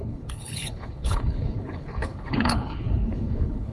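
A few light clicks and clinks of a metal spork and knife handled and set down against a stainless steel camp plate and table, over a steady low rumble.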